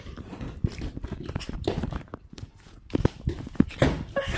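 Footsteps on a wooden floor mixed with rustling and knocking from a hand-held phone carried while walking, in uneven soft thuds.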